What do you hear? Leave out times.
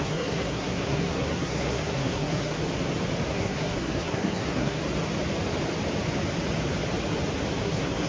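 Steady rushing of water pouring over a waterfall.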